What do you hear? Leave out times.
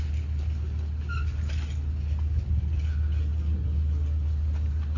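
Steady low drone of a ferry's engine, unchanging throughout, with a few faint clicks and knocks over it.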